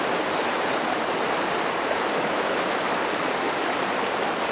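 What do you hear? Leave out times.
Steady rushing of a mountain river flowing through a rocky gorge.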